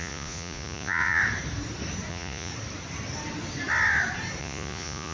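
Short animal cries over faint background hiss: one about a second in and another about four seconds in, each brief and arching up then down in pitch.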